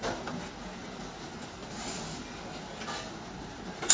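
Window blind headrail being handled and seated in its wall brackets: faint scrapes and rustles, then a single sharp click near the end.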